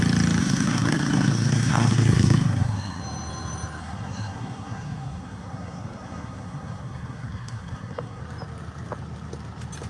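Lawn-tractor pulling mower's engine running hard under load as it drags a weight sled, its engine sound dropping away sharply about two and a half seconds in as the pull ends; after that only a low background with a few faint clicks.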